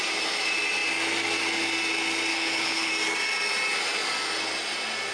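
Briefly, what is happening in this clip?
1999 Kirby G5 upright vacuum cleaner running and being pushed back and forth over carpet: a steady, high motor whine with rushing air, dipping slightly now and then, with a few brief knocks.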